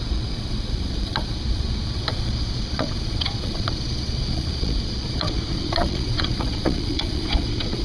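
About a dozen faint, irregular clicks and light knocks over a low steady rumble, more of them in the second half, as a manatee rubs against a boat's trolling motor and pushes the boat around.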